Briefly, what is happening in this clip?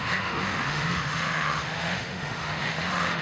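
Several motocross bikes racing on a dirt track, their engines revving up and down through the gears in a continuous rising and falling drone.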